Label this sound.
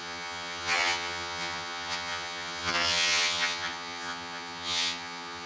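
handling noise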